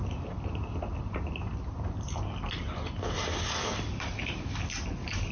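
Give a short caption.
Close-up eating sounds: wet chewing, lip smacks and slurps, irregular and continuous, as chicken curry and rice are eaten by hand.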